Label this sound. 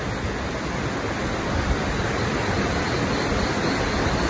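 hiss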